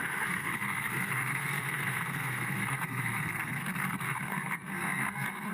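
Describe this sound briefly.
Radio-controlled model's motor running steadily, heard up close from on board, with water churning as it drives through shallow lake water.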